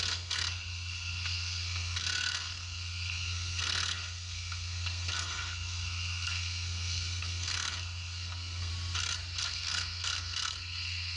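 Impact wrench with a 1-1/8 inch socket loosening the nine bolts around a harvester's external chopper timer. It gives about a dozen short hammering bursts, spaced out at first and then several in quick succession near the end, over a steady low hum.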